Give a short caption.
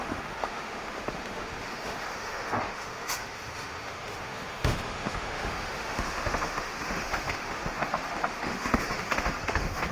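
Mountain bike riding down a rough dirt trail: tyres running over dirt and stones and the bike rattling, with a few sharp knocks along the way.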